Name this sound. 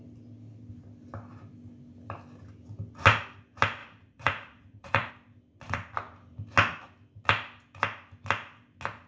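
knife chopping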